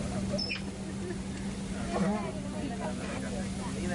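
Indistinct passenger chatter inside an airliner cabin over a steady hum from the aircraft's systems, with a brief high falling squeak about half a second in.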